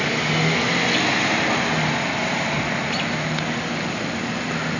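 Outdoor ambience: a steady, high-pitched insect drone, with a faint low hum underneath.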